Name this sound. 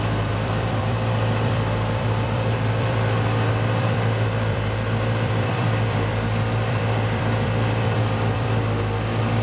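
air suspension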